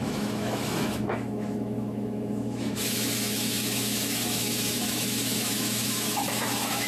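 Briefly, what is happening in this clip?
Dishes and utensils knocking and clinking in a kitchen sink.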